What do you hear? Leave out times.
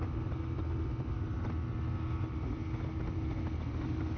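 Outboard motor of a bass boat running steadily at speed, a continuous engine drone over a heavy low rumble, with wind buffeting the microphone.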